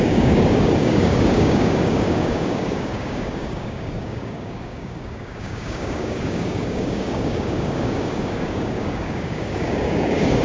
南田村, Daren Township - Sound of the waves
Sound of the waves, The weather is very hot
Zoom H2n MS +XY
Taitung County, Daren Township, 台26線, 5 September, 14:06